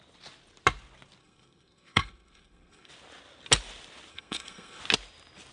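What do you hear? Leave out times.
Mattocks chopping into woodland soil.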